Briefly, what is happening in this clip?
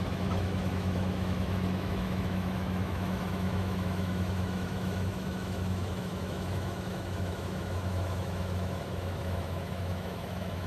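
Kubota combine harvester running as it cuts and threshes rice.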